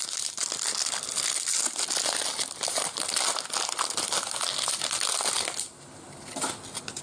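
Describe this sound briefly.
Foil wrapper of an Artbox Spider-Man FilmCardz trading-card pack crinkling and tearing as it is ripped open by hand.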